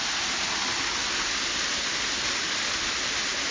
Soundscapes > Nature
Field recording of cascading water at Erawan Waterfall in Thailand. Strong water flow with natural forest ambiance.